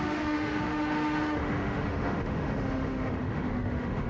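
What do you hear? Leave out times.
Kawasaki inline-four sport bike engine, heard from the rider's seat, pulling away and accelerating hard.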